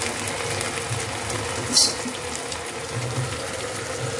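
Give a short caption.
Sliced onions and garlic paste sizzling in hot oil in an aluminium pressure cooker pan, stirred with a utensil that knocks against the pot now and then.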